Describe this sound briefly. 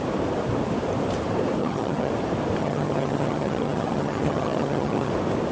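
Steady rush of flowing stream water, an even noise with no distinct events.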